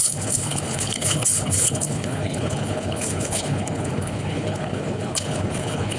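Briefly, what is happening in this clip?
Close-up eating sounds of a man chewing crispy fried red tilapia taken with his fingers, with scattered small crackles and clicks.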